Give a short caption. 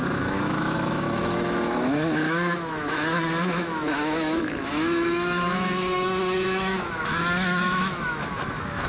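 Dirt bike engine running under way, its pitch repeatedly rising and falling as the rider accelerates and eases off.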